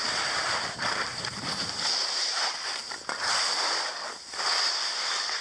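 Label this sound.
skis on snow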